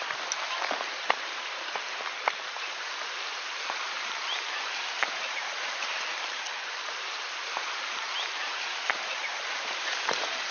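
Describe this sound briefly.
A shallow river running over rocks, a steady rushing hiss.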